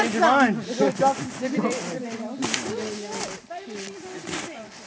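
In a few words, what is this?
voices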